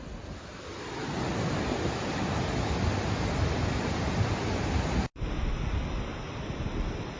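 A large, steep waterfall about 90 m high, with water cascading over rock slabs in a steady rush. The rush grows louder about half a second in, breaks off for an instant past the middle at a cut, then carries on slightly quieter.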